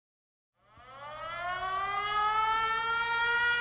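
Air-raid siren sounding an alert: it starts about a second in, rises in pitch as it winds up, then holds a steady wail.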